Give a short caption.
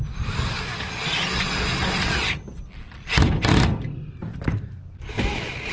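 Cordless power driver with a socket bit tightening the bolts of aluminium solar-panel clamps onto the mounting rails.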